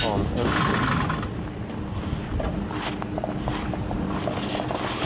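Airboat hull sliding back off its trailer rollers onto grass as two men push it, with a short scraping rush about half a second in, over a steady low hum.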